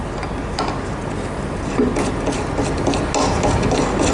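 Scattered small clicks and scraping as the knob-headed locking bolt is screwed by hand into the stainless steel head of an MKS-MAT 8 meat grinder, tightening it down.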